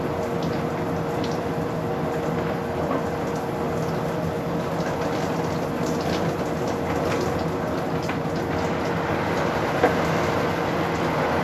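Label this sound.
background noise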